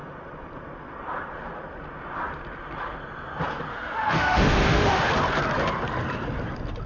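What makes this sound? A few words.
car interior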